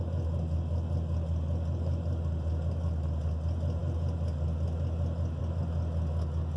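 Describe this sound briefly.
Square-body Chevrolet dually pickup's engine idling steadily, heard close to the truck.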